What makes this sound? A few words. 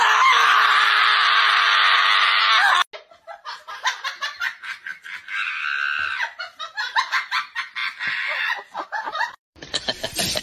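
dog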